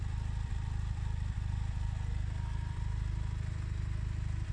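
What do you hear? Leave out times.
Fiat 126 Bis 700 cc two-cylinder engine idling steadily after a cold start, heard close up in the engine bay.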